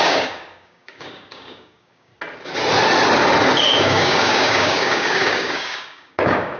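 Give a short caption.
Cordless drill boring 1/4-inch holes through stacked wooden rib forms and a metal rib blank.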